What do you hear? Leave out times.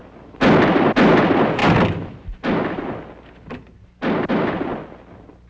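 A gunfight of revolver shots: about fifteen sharp reports at uneven intervals, each trailing off in a rolling echo.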